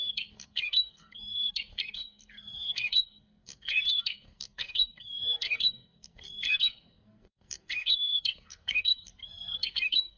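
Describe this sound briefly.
A caged prenjak kepala merah (red-headed prenjak) calling over and over in full 'gacor' form.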